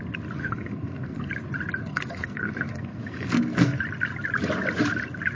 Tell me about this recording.
3-channel live mix with a pair of DPA 4060s and a JrF hydrophone. Recorded with a Sound Devices MixPre-3.